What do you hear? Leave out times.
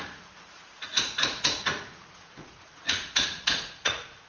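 A hand tool working at the lead-coated rim of an old beer pump's metal cylinder.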